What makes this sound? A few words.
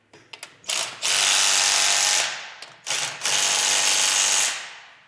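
impact wrench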